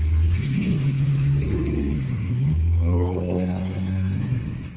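2001 Dodge Ram 1500 van's engine revving as it pulls away through its newly fitted cold air intake. The pitch climbs, dips briefly about two and a half seconds in, climbs again, then fades as the van drives off.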